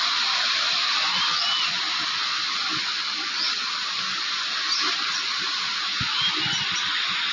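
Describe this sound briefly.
A steady high hiss of outdoor background with small birds giving short, thin chirps now and then, about eight in all, and a few faint, soft low knocks.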